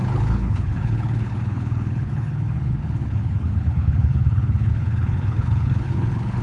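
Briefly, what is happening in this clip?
Small motorcycle engine of a tricycle (motorcycle with sidecar) running steadily while riding along, heard from the sidecar as a continuous low hum.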